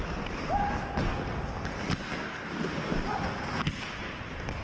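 Ice hockey game sounds close to the goal: skates scraping across the ice, with several sharp knocks from sticks, puck and boards.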